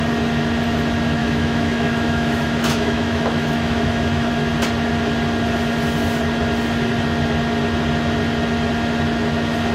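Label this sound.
electrical hum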